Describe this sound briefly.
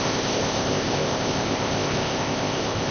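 Waterfall cascading over rock boulders.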